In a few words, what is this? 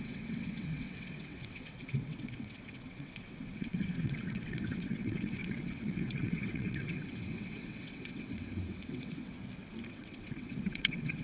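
bubbles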